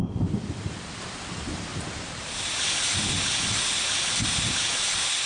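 Deep, uneven rumbling, joined about halfway through by a steady rushing hiss that grows to fill the high end, with a single sharp knock near the end.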